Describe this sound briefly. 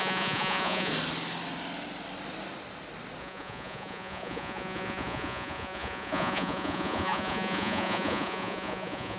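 Car engines running as cars drive through city streets, a steady low hum that changes pitch now and then. Three swells of traffic noise rise and fade as vehicles pass.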